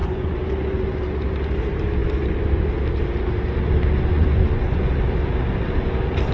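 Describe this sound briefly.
Inokim Quick electric scooter riding along: wind rushing over the microphone and tyre rumble on the pavement.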